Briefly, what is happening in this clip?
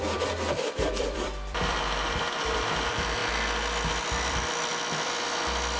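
A fine-toothed handsaw cutting a thin cedar strip in quick, even strokes.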